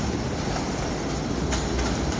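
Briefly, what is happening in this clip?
New York City Subway 3 train approaching on an elevated track, its rumble and wheel-on-rail noise growing steadily louder, with a few faint clicks. The train is out of service and running through the station without stopping.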